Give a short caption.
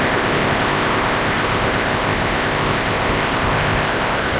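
RC Shockwave jet's turbine engine heard from a camera on the airframe in flight. A loud, steady rush of airflow carries a thin high whine that steps up and down in pitch a few times.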